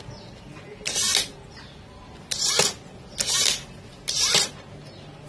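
Four short mechanical sounds, about a second apart, from the home-made launcher's DPDT switch and SG90 micro servo mechanism being worked.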